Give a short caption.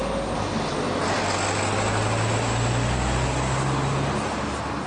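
Road traffic: two cars drive past one after the other.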